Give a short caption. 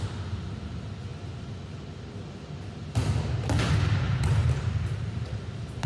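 A volleyball struck against a wall and passed back off the forearms, giving an irregular series of sharp smacks and thuds that echo in the hall, over a steady low hum.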